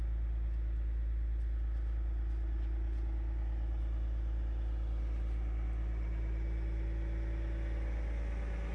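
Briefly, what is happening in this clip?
Caterpillar 345D L excavator's C13 diesel engine idling steadily, with a deep hum.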